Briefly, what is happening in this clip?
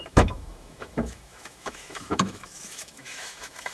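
A person getting back into a car: scattered knocks and rustling.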